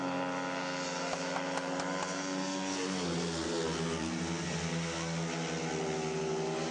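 Several speedway motorcycles racing around the track, their engines running hard with pitch that shifts as they go through the bend, changing notably about two and a half seconds in.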